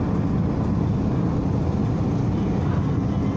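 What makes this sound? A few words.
vehicle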